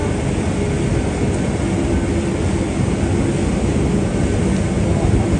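Busy city street noise: a steady, loud drone of traffic with a faint, even low hum running through it.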